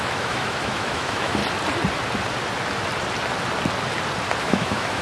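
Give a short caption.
Steady rain falling on water and grass: an even hiss dotted with small drop ticks.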